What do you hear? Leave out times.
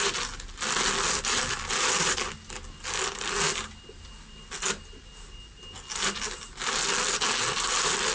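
Hand-cranked drum carder being turned, its carding teeth pulling silk and wool fibre onto the drum: a rough, irregular rasping in repeated strokes.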